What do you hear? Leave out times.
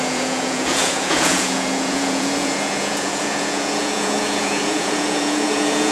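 Onboard a Wright StreetLite single-deck bus on the move.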